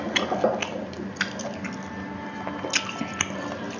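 A man chewing a mouthful of fried chicken and rice close to the microphone: soft wet chewing with scattered small clicks.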